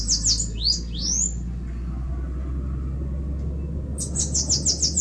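Bananaquit (cambacica) singing: a high, rapid run of repeated notes, then two short rising notes, then a second rapid run near the end. A steady low rumble runs underneath.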